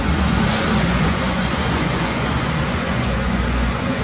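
Steady low rumble and hiss of background noise, even throughout with no distinct events.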